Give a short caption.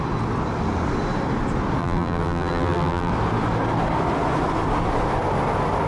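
Passenger elevator running.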